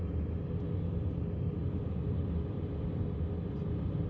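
Jet airliner in flight heard inside the passenger cabin: a steady low rumble of engine and airflow noise, with a faint steady hum.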